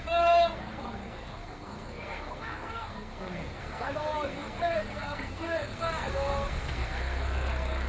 Lane, Section, Sānhé Rd, Sanzhong District - Traditional markets
6 November, 10:28